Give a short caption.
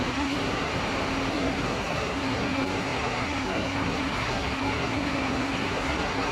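Twin electric motors and propellers of an MFD 1800 twin FPV plane in cruise, heard from the plane itself.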